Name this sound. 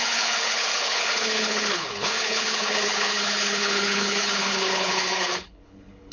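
drill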